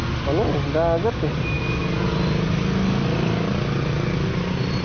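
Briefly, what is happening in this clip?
Steady road traffic noise: a constant low rumble of vehicles on the street.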